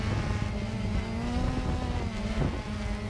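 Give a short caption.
Quadcopter drone's electric motors and propellers whining steadily, heard from a camera mounted on the drone; the pitch dips and rises several times as the drone manoeuvres.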